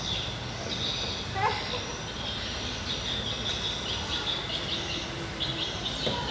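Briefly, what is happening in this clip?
Small birds chirping busily and without a break in the background.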